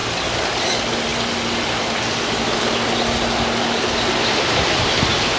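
Steady rushing hiss, like running or spraying water, with a faint low hum through the first four seconds.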